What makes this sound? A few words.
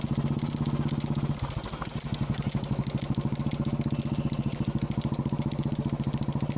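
motorcycle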